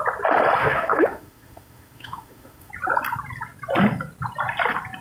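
Water splashing and sloshing at the shoreline as a hooked fish thrashes at the surface and is scooped into a landing net, in two spells: one in the first second or so and another from about three to five seconds in.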